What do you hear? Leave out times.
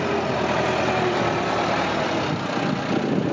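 Massey Ferguson 50HX backhoe loader's diesel engine running steadily as the machine drives and turns.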